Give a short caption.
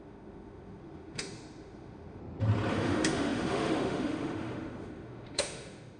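Sharp clicks of a laboratory jar-test flocculator's switches and knob being worked. In between.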